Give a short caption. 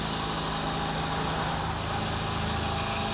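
A small engine running steadily, with an even hiss over it.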